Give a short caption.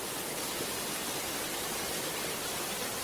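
Waterfall, a steady, even rush of falling water, with a few faint bird chirps above it.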